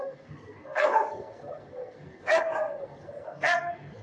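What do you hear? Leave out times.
Dog barking repeatedly in short, sharp barks, many in quick runs of two to four.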